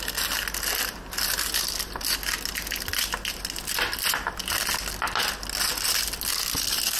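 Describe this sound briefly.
Plastic wrapping on a pack of AA batteries crinkling and tearing as it is opened, with scattered sharp clicks of the metal-jacketed batteries knocking together and on the tabletop.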